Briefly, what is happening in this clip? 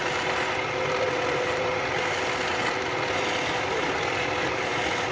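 Wood lathe running with a steady motor hum and whine while a hand-held turning chisel cuts the spinning wooden bench leg, the scraping of the tool on the wood coming and going irregularly.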